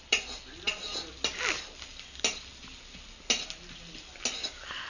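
A spoon scraping and knocking against a metal kadhai, roughly once a second, while chopped onions fry in it with a faint sizzle.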